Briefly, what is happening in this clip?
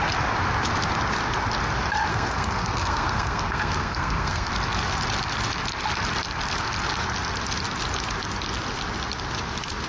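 Smoked bacon frying in a pan on a portable gas stove: a steady sizzle with scattered spitting crackles over the hiss of the burner.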